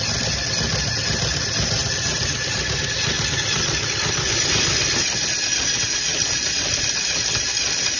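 Lego Technic model of a Citroën 2CV flat-twin engine with working valves, turned by a Lego electric motor and running steadily, a continuous plastic mechanical clatter of moving pistons and valve gear.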